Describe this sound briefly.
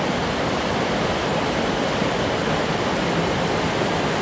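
Steady rush of a mountain stream's water over rapids.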